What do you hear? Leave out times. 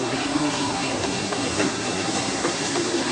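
Shopping-mall background noise: a steady hum with scattered clicks and clatter.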